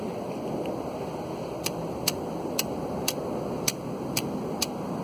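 Spark-Lite flint-wheel fire starter struck over and over, eight sharp clicks about two a second starting about one and a half seconds in, throwing sparks to relight jute and cotton tinder. A steady low hiss of background noise sits under it.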